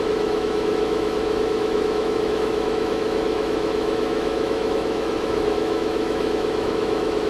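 A 2500-watt ZVS induction heater rig running under load, drawing about 12 amps while heating a coffee-can lid on a pancake work coil. It gives a steady electrical hum with one strong mid-pitched tone and fainter overtones.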